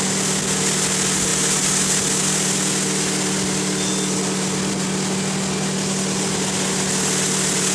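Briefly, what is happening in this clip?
Nautique ski boat's inboard engine running steadily at towing speed, a constant low drone, with rushing water and air over it.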